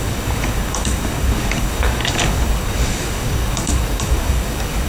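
Scattered light clicks from operating a computer, about ten, some in quick pairs, over a steady low hum.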